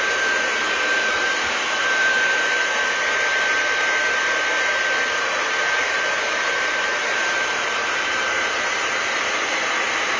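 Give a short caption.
Hand-held hair dryer blowing steadily: an even rush of air with a thin whistle tone running through it. It is drying freshly applied relief texture paste on a tabletop.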